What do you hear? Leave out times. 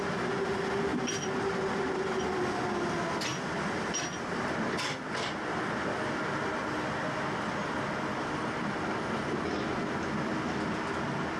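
Berlin U-Bahn GI/1E train running slowly into a platform and braking. A motor whine falls in pitch as it slows, and sharp clicks come from the wheels over rail joints throughout.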